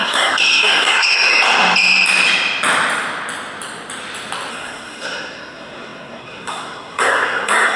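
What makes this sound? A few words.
table tennis ball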